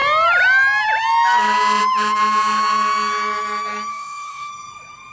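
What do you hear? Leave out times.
Fire engine responding with its siren on.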